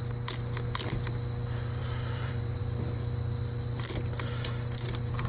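Irwin Quick-Grip bar clamp, set up as a spreader, clicking now and then as its trigger is squeezed to stretch sling-chair fabric tighter; the sharpest click comes about half a second in. Crickets chirp steadily behind it, over a low hum.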